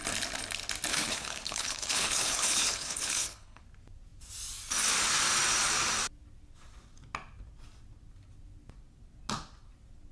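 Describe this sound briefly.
A plastic bag of LEGO pieces crinkling while loose bricks clatter onto a wooden table.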